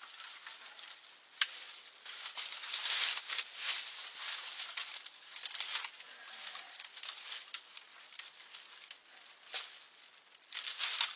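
Handsaw cutting through dense tree wood: a series of uneven saw strokes with short pauses between them.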